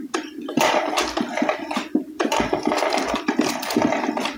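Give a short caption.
Battery-powered cat toy running: its small motor whirs with a rapid clicking rattle as it sweeps a furry wand around under a round fabric cover.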